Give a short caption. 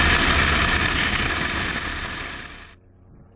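Loud rushing wind buffeting a helmet-mounted camera's microphone during a parachute jump, a dense steady roar heaviest in the lows.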